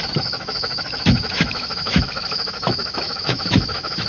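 Crickets chirring steadily, with scattered wooden knocks and thumps as a sided stud wall is pushed upright onto the plywood floor of a chicken coop; the loudest thump comes near the end.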